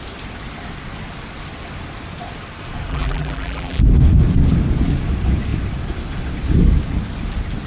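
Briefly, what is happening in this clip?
Steady rain.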